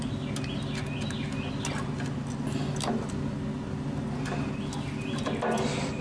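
Small metal clicks and taps as a lawn-tractor carburetor is handled and worked by hand, with one louder knock near the end, over a steady low hum.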